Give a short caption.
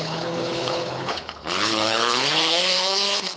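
Race car engines revving hard as cars pass one after another through a dirt-track corner, the pitch climbing under acceleration and dropping as drivers lift or shift.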